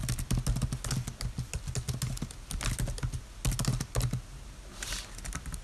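Fingers typing and tapping on computer keys close to the microphone: a run of irregular light clicks, some in quick clusters.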